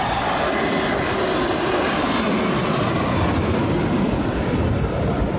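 Twin-engine jet airliner on landing approach, gear down, passing low overhead: loud, steady jet-engine noise whose pitch slides downward as it goes past.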